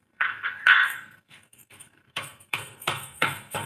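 Stone pestle pounding a wet red chilli and garlic chutney in a stone mortar: a steady beat of about three strokes a second starting about two seconds in. Before that comes a short, louder scraping rustle.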